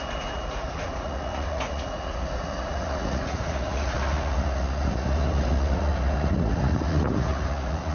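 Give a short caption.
Diesel engines of two BNSF freight locomotives running at close range with a steady low rumble.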